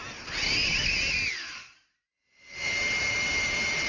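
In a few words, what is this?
FPV drone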